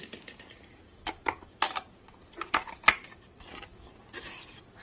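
Hard plastic parts of a Talon Fighter toy clicking and knocking as it is handled: a handful of light, separate clicks over a couple of seconds, then a short brushing sound near the end.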